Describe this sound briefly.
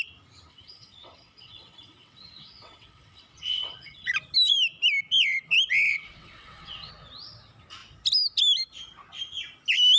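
Male oriental magpie-robin singing.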